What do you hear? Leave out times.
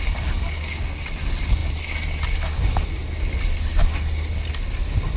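Skis sliding and scraping over packed snow in a steady hiss, over a constant low rumble of wind on the microphone, with scattered small clicks.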